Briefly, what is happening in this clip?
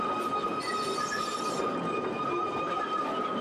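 Narrow-gauge train heard from an open passenger coach: wheel flanges squeal in a high, steady tone as the train rounds a curve, with brief breaks, over the continuous rumble and clatter of the wheels on the track.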